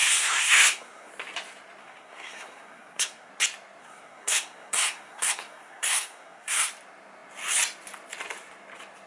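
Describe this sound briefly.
A kitchen knife slicing through a sheet of catalogue paper in a sharpness test.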